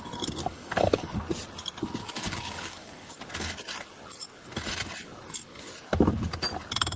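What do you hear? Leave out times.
Metal spoon scraping and clinking in a tin dish and against a small square steel box, with small steel self-tapping screws rattling as they are packed into it. The clinks and scrapes come in irregular clusters with short pauses between.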